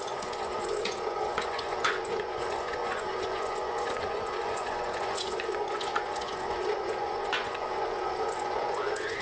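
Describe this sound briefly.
Electric stand mixer running on low, its paddle turning through stiff cookie dough as pecans and chips are mixed in, with scattered light clicks over the steady motor whine.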